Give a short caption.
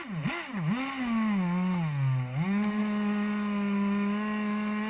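RC jet boat's motor running hard with a steady whine, its pitch dipping sharply and climbing back as the throttle is eased and reopened.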